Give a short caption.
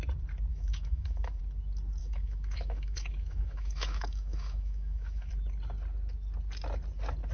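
A person chewing and biting food close to the microphone, making irregular small wet clicks and crunches. A low steady rumble sits under it.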